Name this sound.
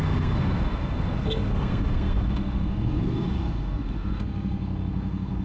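motorcycle engine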